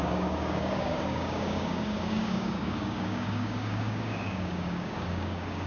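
2008 Toyota Sienna's V6 engine idling with a steady low hum.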